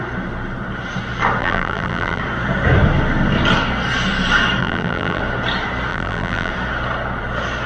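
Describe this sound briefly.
Ice rink arena ambience: a steady mechanical hum with several short, sharp clacks and scrapes of hockey sticks, puck and skates on the ice from play at the far end of the rink.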